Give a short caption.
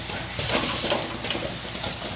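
An automatic valve assembly machine is running.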